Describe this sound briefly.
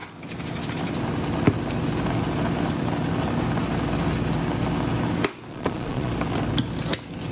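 Thick butternut squash and milk sauce bubbling and sputtering in a stainless skillet on raised heat: a steady hiss with scattered pops.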